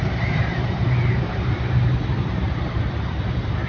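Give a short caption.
A houseboat's inboard engine running with a steady low drone while the boat cruises, over a rushing wash of water and wind.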